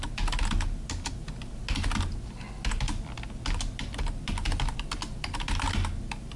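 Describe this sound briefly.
Typing on a computer keyboard: irregular runs of keystrokes broken by short pauses.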